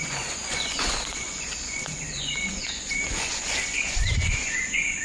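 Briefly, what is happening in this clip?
Forest birds calling: many short chirps and falling whistled notes, over a steady high-pitched whine.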